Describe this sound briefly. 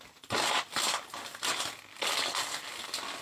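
Brown paper bag crinkling and crumpling as it is folded and wrapped by hand, in bursts with two short pauses.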